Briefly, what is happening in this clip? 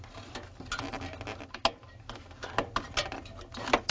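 A few sharp plastic clicks and soft handling noise as a refrigerator defrost heater's wiring-harness connector is pushed and snapped into its metal bracket.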